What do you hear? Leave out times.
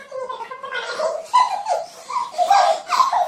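Young women laughing and giggling, mixed with bits of chatter.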